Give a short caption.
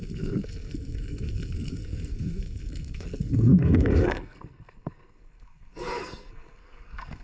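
Muffled underwater sound of shore spearfishing: water gurgling and bubbling with many small clicks and knocks, and louder surges of rushing water now and then.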